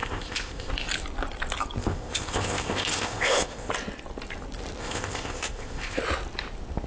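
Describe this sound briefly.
A person biting into and chewing a large red prawn, its shell cracked and pulled off by hand: many irregular crunches and crackles.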